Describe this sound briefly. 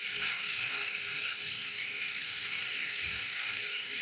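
ENCHEN Blackstone 3 electric shaver running steadily, its pop-up trimmer cutting stubble on the neck and chin, with small scattered crackles of hairs being cut.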